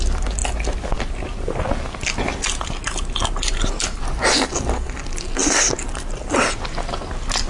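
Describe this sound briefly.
Biting and chewing a large rice wrap rolled in blanched kelp, with a steady run of small crunchy, wet mouth clicks. A few louder bites stand out at intervals.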